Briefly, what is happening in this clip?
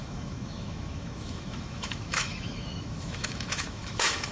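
Crisp cracks and clicks of a ceremonial rifle being handled during an honor guard rifle inspection.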